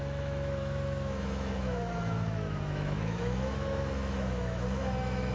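Aquatic weed harvester boat's engine and hydraulics running steadily with the cutter engaged and cutting. The engine's pitch sags briefly about halfway through, then comes back up.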